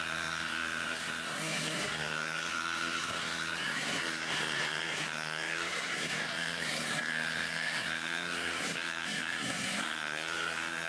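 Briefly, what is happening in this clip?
Dirt bike engine running steadily through a long wheelie.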